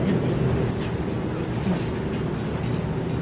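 A steady low mechanical hum, holding an even pitch, over a broad background rush.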